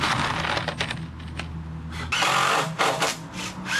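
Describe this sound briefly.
Cordless drill driving screws into the timber of a wooden stair frame, in a series of bursts.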